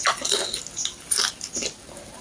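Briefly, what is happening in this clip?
Close-miked eating sounds: a man chewing and biting chicken curry and rice, gnawing on a chicken leg bone, with irregular sharp crunches and clicks, a few of them loud.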